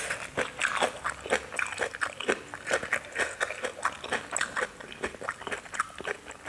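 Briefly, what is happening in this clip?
A person chewing and biting crisp food close to the microphone.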